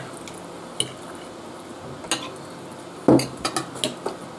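Cutlery clinking and scraping on ceramic plates in a few sharp separate clicks. A louder knock comes a little over three seconds in, as a drinking glass is set down on the table.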